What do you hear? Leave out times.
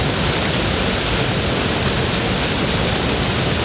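Waterfall: the steady, unbroken rush of falling water, an even hiss.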